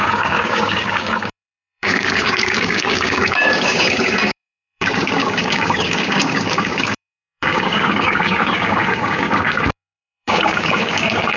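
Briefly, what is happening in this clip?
Chicken cooking in oil and spices in a pan, sizzling and bubbling, heard as a run of short clips with sudden cuts to silence between them.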